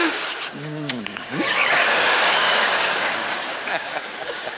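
A man's brief laughing vocal sounds, then a studio audience laughing in a wash that swells about one and a half seconds in and slowly fades.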